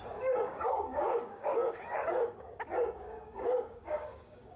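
A small beagle-type dog barking and yipping in a string of short barks, about two a second, then giving a longer whining cry near the end.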